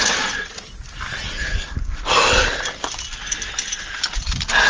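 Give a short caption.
A climber's hard, irregular breathing and gasps as he works up a sandstone chimney, mixed with scraping against the rock and the clinking of carabiners and cams on his rack.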